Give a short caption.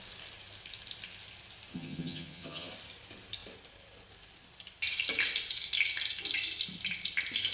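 Diced potatoes sizzling as they fry in oil in a metal kadai, with a metal spatula scraping and clicking against the pan as they are stirred.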